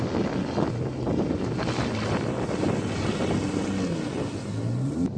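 Jet ski engine running out on the water, its pitch rising and falling as the rider manoeuvres, with wind buffeting the microphone.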